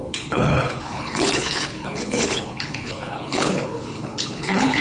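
Eating at the table: a metal spoon clicking and scraping against a stone pot (dolsot) and small side dishes, mixed with short bursts of slurping and chewing.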